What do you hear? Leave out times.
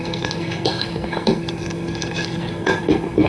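A utensil stirring thin cake batter in a glass bowl, clinking and scraping against the glass.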